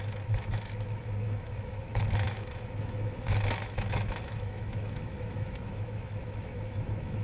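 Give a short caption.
Steady low wind and road rumble picked up by a camera on a moving bicycle.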